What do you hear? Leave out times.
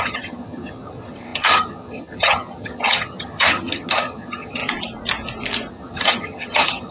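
Plastic Rubik's cube being turned by hand: irregular clicks and clacks as its layers are twisted, coming in small clusters with short pauses between, one or two much sharper snaps among them.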